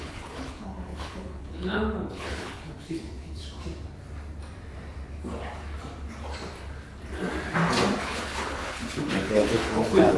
Rádio Zero, IST, Lisboa... shoveling water after the flood
Shovelling water out of the area where Rádio Zero new studios will be, after a big day of rain has siped inside the building.
Olympus LS-5